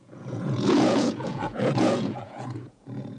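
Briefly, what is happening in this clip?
The MGM logo's lion roar, played from a VHS tape.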